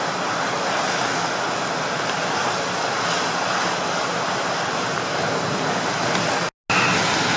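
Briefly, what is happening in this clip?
Storm wind and heavy surf breaking against a seawall, a steady rush of noise.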